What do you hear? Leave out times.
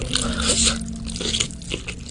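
Close-miked wet eating sounds: bare fingers squishing and tearing through spicy, sauce-soaked food and rice, with wet chewing and lip smacks between, full of short sharp clicks.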